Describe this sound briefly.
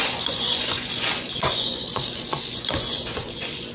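Small PenguinBot 2.0 walking robot stepping on a wooden table, its servo motors whirring.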